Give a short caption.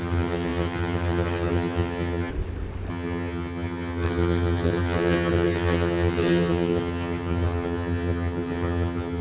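Wind rumbling on the microphone over small waves washing and splashing against the jetty rocks, a steady noise throughout.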